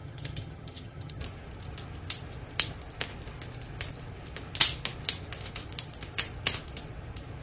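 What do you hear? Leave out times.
Wood fire crackling behind the closed glass door of a fireplace insert: irregular sharp pops and snaps.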